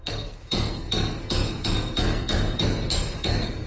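Hammer blows in a steady rhythm, about three a second, each with a bright ringing note, as a worker hammers overhead at the ceiling framing.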